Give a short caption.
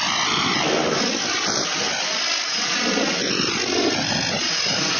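Aircraft engines running in flight as a loud, steady drone with a wavering throb.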